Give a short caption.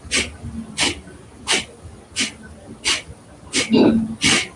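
Kapalabhati breathing.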